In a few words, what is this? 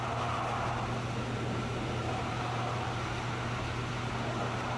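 machine hum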